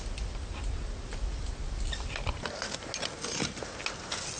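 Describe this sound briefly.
Irregular snaps and crackles of dry sticks and leaf litter, with footsteps moving through bush undergrowth.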